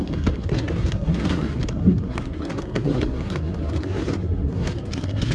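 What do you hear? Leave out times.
Plastic lure packets crinkling and rustling in irregular crackles as hands dig through a fabric tackle bag, over a steady low rumble.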